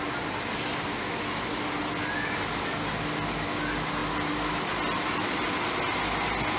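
Class 172 Turbostar diesel multiple unit rolling slowly past the platform under its underfloor diesel engines: a steady engine drone with a humming tone over a rumble. A lower engine note joins about halfway through and the low rumble grows louder near the end.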